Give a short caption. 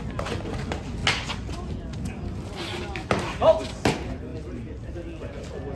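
Sharp knocks of fighting sticks striking during a sparring exchange.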